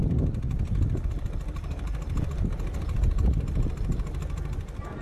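Miniature steam traction engine running as it tows a laden trailer. Its beat is a fast, even ticking over a low rumble.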